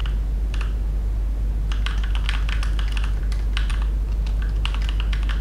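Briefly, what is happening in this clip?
Typing on a computer keyboard: irregular runs of key clicks with short pauses between bursts, over a faint steady low hum.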